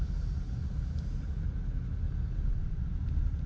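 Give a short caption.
Steady low rumble of a car's engine and tyres, heard from inside the cabin while driving slowly along a street.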